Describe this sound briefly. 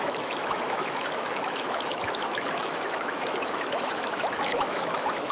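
Running water of a stream, flowing steadily.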